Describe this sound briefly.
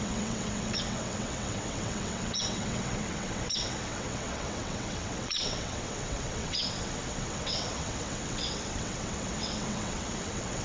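A small bird giving short, sharp chip calls, about a dozen spaced irregularly.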